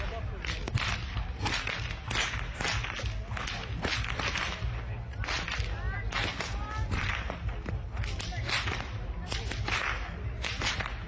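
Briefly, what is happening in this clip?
Whips being cracked by several men in turn.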